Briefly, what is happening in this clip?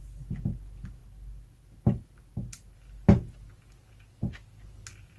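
Irregular small clicks and taps of metal tweezers and fingers handling wires inside a cordless drill's opened plastic housing, with a few duller knocks.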